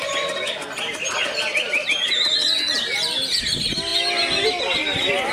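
Caged songbirds singing over one another in a dense run of chirps, trills and whistled glides, among them a green leafbird (cucak ijo). People are talking in the background.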